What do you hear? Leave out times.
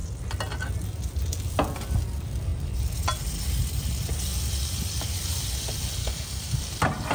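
Cinnamon rolls sizzling in oil on a hot flat-top griddle, a steady frying hiss.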